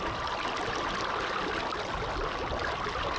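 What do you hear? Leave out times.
Water rushing and splashing along the hull of a small boat under way, with the faint steady whine of an ePropulsion Spirit 1.0 Plus electric outboard motor running throughout.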